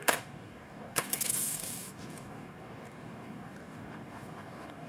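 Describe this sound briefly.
Scratch-built foam RC cargo plane coming down on concrete.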